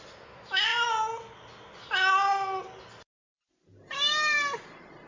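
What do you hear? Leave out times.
Domestic cat meowing over and over.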